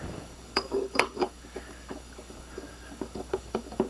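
Metal cutter disc clinking and tapping against the steel drive shaft and pin of a worm-drive gearbox as it is fitted on by hand: a few sharp clinks about a second in, then a run of lighter, irregular taps.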